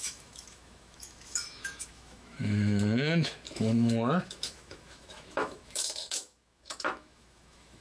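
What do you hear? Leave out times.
Light metallic clicks and rattles from an aluminium CPU heatsink and its spring-loaded clip being handled and fitted, with a man's voice heard a few times between.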